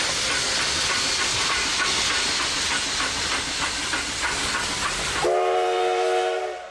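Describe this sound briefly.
Recorded real train sound: a steam locomotive's chime whistle blows a blast.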